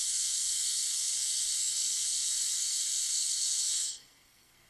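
TIG welding arc at about 55 amps, hissing steadily and high-pitched, then cutting off abruptly about four seconds in as the arc is stopped.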